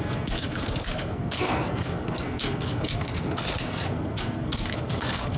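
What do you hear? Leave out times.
Clay poker chips clicking against each other as they are handled at the table, a busy, irregular stream of short clicks.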